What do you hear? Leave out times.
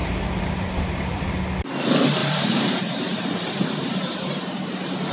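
Road traffic on a wet street.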